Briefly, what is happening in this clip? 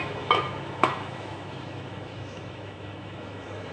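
Metal tin of epoxy resin being closed.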